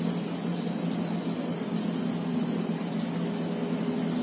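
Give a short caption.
Insects trilling in one steady, unbroken high-pitched note, with a lower steady hum underneath.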